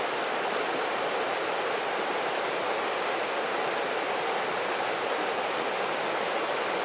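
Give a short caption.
Shallow river running over stones: a steady, even rush and babble of water.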